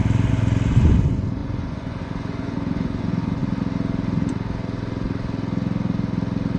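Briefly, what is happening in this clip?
Small petrol engine of a walk-behind two-wheel tractor with a rotary tiller running steadily.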